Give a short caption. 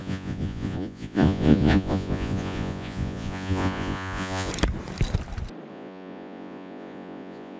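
Clothing rustling and footsteps on gravel, with scattered small knocks of handled gear.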